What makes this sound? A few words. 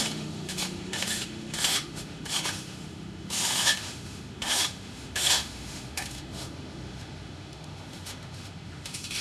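scraping tool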